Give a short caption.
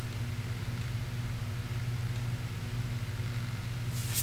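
Steady low hum of room tone in a small room, with a few faint clicks and taps through it.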